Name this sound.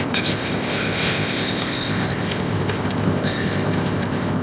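cable traveller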